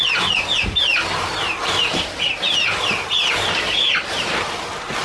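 Chicks peeping: many short, high, falling chirps, several a second and overlapping.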